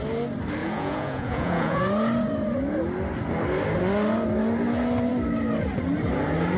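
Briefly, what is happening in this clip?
Car engines revved hard over and over during burnouts and donuts.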